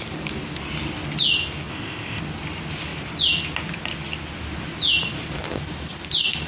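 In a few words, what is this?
bird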